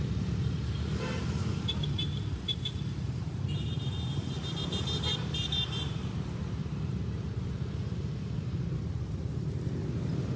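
Steady rumble of motorcycle and scooter engines and road noise while riding in a convoy, with horns beeping: a few short toots about two seconds in, then a longer run of honking from about four to six seconds.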